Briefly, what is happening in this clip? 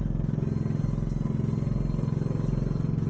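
Motorized outrigger boat (bangka) engine running steadily under way, a loud low drone.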